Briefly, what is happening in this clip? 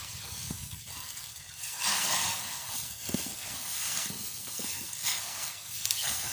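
Threshed rice grain being scooped from a pile with a plastic bucket and poured into a sack, in hissing rushes of sliding grain.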